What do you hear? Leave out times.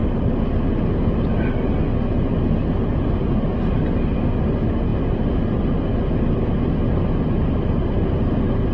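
Steady low rumble and hiss inside a car's cabin, unchanging throughout.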